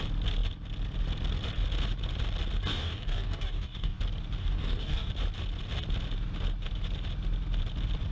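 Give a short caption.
Touring motorcycle's engine running steadily at road speed, with constant wind rush on the microphone.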